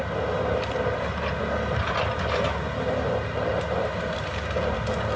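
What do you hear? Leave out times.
Hydraulic excavator's diesel engine running steadily under work.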